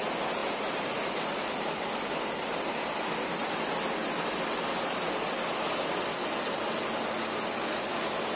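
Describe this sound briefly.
Richpeace multi-needle computer quilting machine running, its row of needle heads stitching in a loud, steady mechanical noise.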